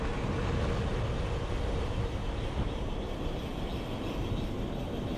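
Steady wind and road rush on a bike-mounted camera microphone while riding, with a heavy low rumble. A faint steady hum runs through the first half, then fades.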